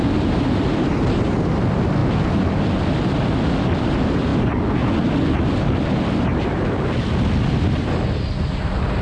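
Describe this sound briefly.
Steady wind roar buffeting the microphone, with the Suzuki DR650 RSE's single-cylinder engine running underneath at an even cruising speed.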